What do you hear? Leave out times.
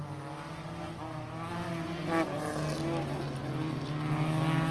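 Folkrace cars' engines running hard on a dirt track, growing louder as they come closer.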